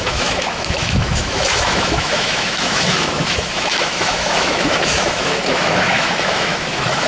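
Wind rushing over the microphone, with rustling and a few faint clicks.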